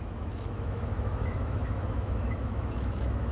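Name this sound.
diesel locomotive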